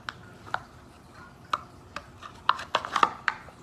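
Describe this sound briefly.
A plastic tub of frosting being opened and handled.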